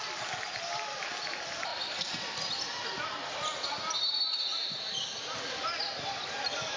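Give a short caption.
Live sound of an indoor basketball game: the ball bouncing on the hardwood court, with crowd and player voices throughout.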